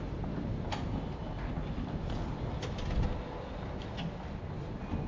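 Metro station background noise: a steady low rumble with scattered light clicks, and a thin steady tone coming in near the end.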